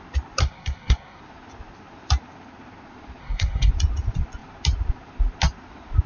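Computer keyboard keystrokes: irregular single key clicks, with a quicker run of several keystrokes about three and a half seconds in.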